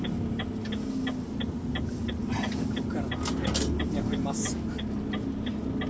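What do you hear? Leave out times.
Renault T 460 truck's six-cylinder diesel engine running steadily while under way, heard inside the cab over a low road rumble.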